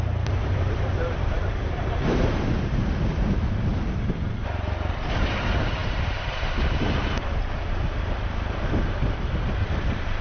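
Auto-rickshaw (tuk-tuk) engine running steadily under way, heard from inside the open cab, with wind and road noise.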